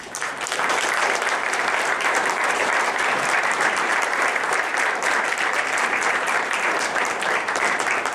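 Audience applauding: scattered claps swell into full, steady applause within about a second and a half, then drop away at the end.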